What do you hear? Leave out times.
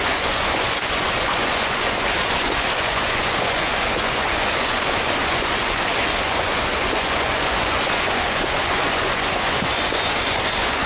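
Steady hiss of a woodland stream running, with scattered small crackles from dry leaf litter and twigs underfoot.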